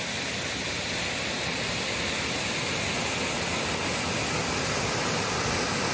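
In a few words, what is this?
waterfall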